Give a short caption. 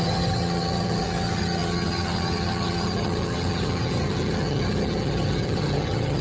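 Rice transplanter's small engine idling steadily, an even low drone.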